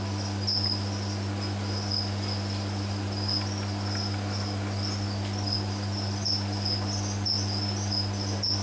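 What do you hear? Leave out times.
A cricket chirping.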